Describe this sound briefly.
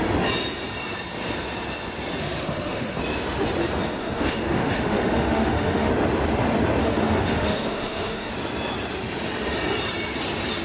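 Loaded coal gondola cars rolling past, their steel wheels squealing against the rail in shifting high-pitched tones over a steady rumble and clatter of the train.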